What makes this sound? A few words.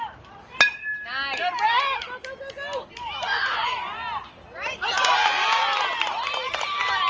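baseball bat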